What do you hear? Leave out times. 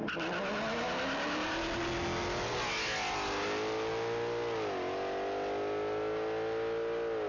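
Ford Mustangs launching from a standing start in a street drag race. The engines run up hard through the gears, their pitch climbing and dropping back at each of several upshifts. After a sudden cut, the cars are heard again accelerating through the gears.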